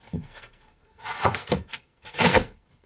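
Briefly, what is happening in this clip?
Timber boards and hand tools being handled: irregular knocks, thuds and clatter, with a few short stretches of scraping as a board is fitted against the framework and checked for size.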